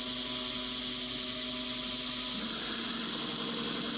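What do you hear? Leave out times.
Brodbeck Ironworks 2x72 belt grinder running steadily with a 40-grit belt.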